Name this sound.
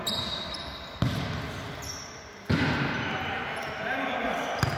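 ball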